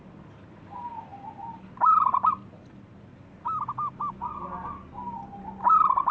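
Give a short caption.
Zebra dove cooing.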